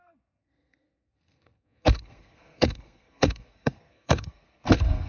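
Six close rifle shots fired singly at an uneven pace, roughly half a second to a second apart, the last one followed by a longer rolling rumble.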